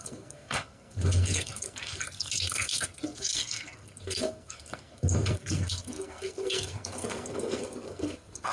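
Water squeezed by hand out of washed raw chicken pieces, splashing and dripping into a stainless-steel sink in irregular short bursts.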